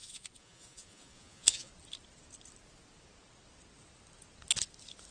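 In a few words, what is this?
handling noise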